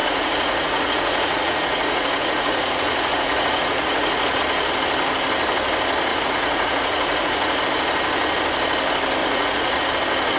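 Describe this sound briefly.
Class 150 Sprinter diesel multiple unit standing with its underfloor diesel engines idling: a steady, unchanging engine noise with a wash of hiss over it.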